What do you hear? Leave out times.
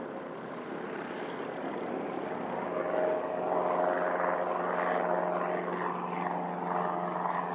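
Cessna 172S Skyhawk SP's four-cylinder piston engine and propeller running.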